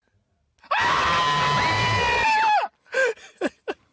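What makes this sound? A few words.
human scream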